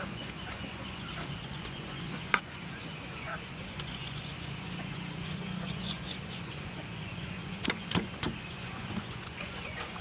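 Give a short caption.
A knife scoring a raw stingray on a metal tray, with scattered sharp taps and clicks.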